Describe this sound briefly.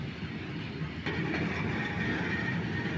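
Freight train wagons rolling along the rails, a steady rumble of wheels on track.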